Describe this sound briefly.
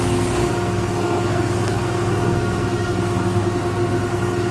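An engine idling steadily: a constant hum with a fixed pitch that does not rise or fall.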